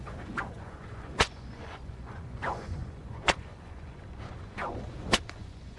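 Bullwhip cracked three times, about two seconds apart: each crack is a sharp snap, with a softer swish shortly before it.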